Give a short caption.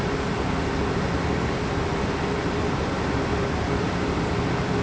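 Steady hum and rush of room ventilation, unchanging throughout.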